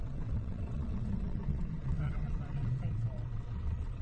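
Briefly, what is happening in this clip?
Piper PA-28-160 Cherokee's four-cylinder Lycoming O-320 engine and propeller at full takeoff power, a loud steady drone heard inside the cabin as the plane rolls down the runway and lifts off.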